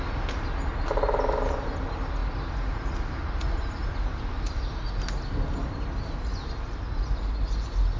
all the mornings of the ... - mar 9 2013 sat
Maribor, Slovenia, 9 March